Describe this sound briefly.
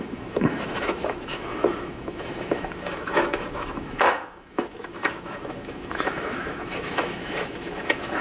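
Hard plastic parts of a Bissell compact upright vacuum being handled and pressed together: scattered clicks and rubbing.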